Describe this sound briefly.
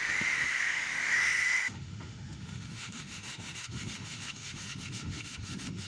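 Handheld electric circular saw cutting through a wooden plank.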